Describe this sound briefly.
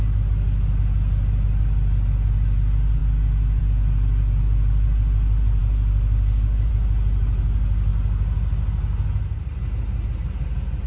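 The 6.2-litre LS3 V8 of a 2016 Holden Commodore SS-V Redline VF II idling with a steady deep rumble.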